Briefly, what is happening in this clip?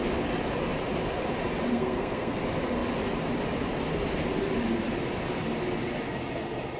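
Intermodal freight train hauled by an electric locomotive passing through the station at speed.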